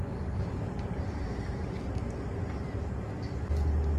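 A steady low hum with a few faint, light ticks; the hum gets louder near the end.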